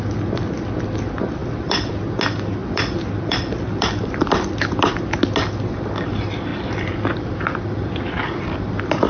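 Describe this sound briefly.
A metal utensil stirring flour into thick chocolate pancake batter in a glass bowl: soft scraping.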